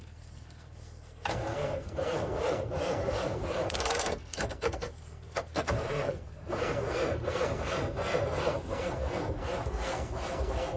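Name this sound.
engine cranking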